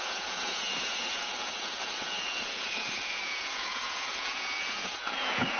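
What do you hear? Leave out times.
A saw cutting through wood.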